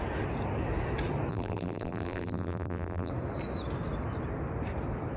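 Small birds chirping in short high calls, with one brief whistled note about two thirds of the way in, over a faint steady low rush of outdoor background noise.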